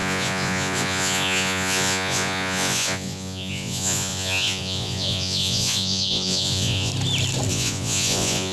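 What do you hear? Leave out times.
Clear plastic wrap crinkling and crackling as it is peeled off by hand, in many short irregular crackles.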